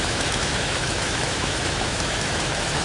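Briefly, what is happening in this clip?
Steady rain falling under a tree: an even hiss of rain with scattered sharper ticks of single drops.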